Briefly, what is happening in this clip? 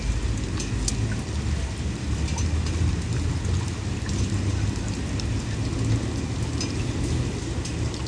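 Light rain: scattered sharp drop ticks over an irregular low rumble of wind on the microphone.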